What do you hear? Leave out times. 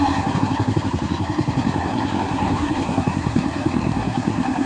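Diesel tractor engines working hard under load.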